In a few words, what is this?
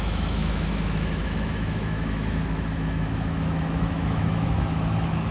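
tractor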